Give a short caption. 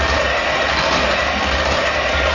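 Electric hand mixer running steadily, its beaters whisking a thick cream mixture for a cheesecake in a ceramic bowl, with a few brief louder spells.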